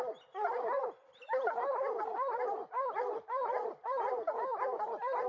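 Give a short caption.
A pack of bear hounds barks and bays nonstop, many dogs overlapping, at a black bear they have treed.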